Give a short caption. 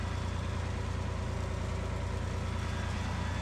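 White farm tractor's engine idling steadily, heard from the operator's seat.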